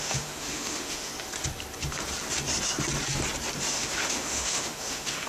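Two dogs scuffling on carpet as they tug a fleece toy between them: irregular soft paw patter and rubbing, busiest around the middle.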